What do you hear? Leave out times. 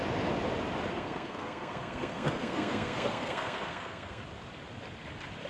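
Sea waves breaking and washing over a rocky, pebbly shore, with wind.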